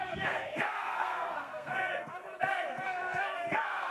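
A crowd of young men, a football team, shouting and chanting together in a rowdy hype-up, with a run of quick rhythmic group shouts in the second half.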